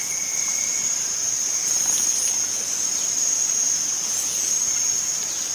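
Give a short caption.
Steady, high-pitched chorus of insects droning without a break.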